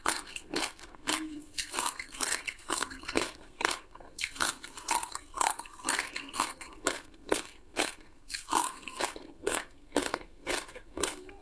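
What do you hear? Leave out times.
Close-up crunching and chewing of frozen passion fruit coated in black sesame seeds.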